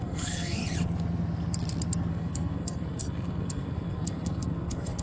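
Steady low hum of a boat's motor running. A short high warble comes just under a second in, then a string of sharp, high clicks, irregularly spaced, through the second half.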